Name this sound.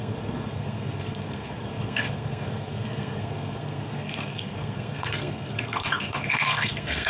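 kitchen utensils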